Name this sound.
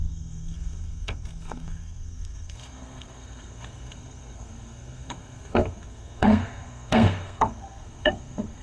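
chisel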